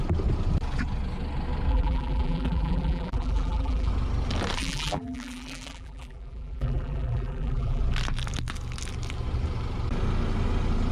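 A car tyre rolls over a cardboard box and crumples it with crackling and creasing, over the car's low steady rumble. About halfway through, a burst of crackling ends in a sharp snap and the sound drops away briefly. Later a few sharp cracks come as the tyre crushes another wrapped item.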